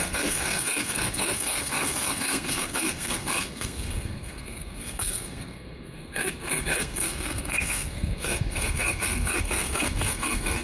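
Boreal 21 folding bucksaw cutting through a fallen poplar branch with quick, even back-and-forth strokes. The sawing stops for about two seconds midway, then starts again.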